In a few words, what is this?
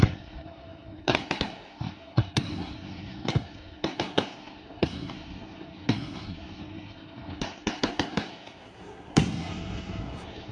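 fireworks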